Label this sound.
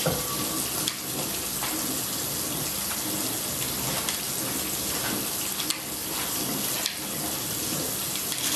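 running water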